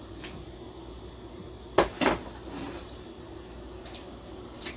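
Two sharp clunks a quarter second apart, about one and a half seconds in, over a steady low hum.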